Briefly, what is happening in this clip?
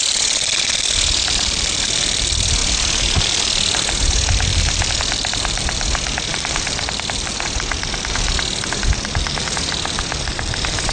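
Micro RC ornithopter toy bird, its little electromagnetic drive flapping the wings with a loud high buzz while held in the hand.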